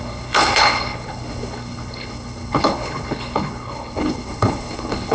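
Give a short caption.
A metal fork and dishes clinking against ceramic plates and bowls in a few sharp knocks.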